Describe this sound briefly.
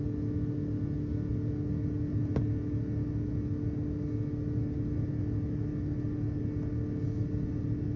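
Steady cabin drone of an Airbus A330-900neo climbing out after takeoff, its Rolls-Royce Trent 7000 engines and the airflow giving an even rush with a constant low hum underneath.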